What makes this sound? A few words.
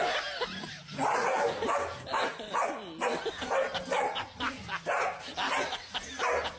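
dog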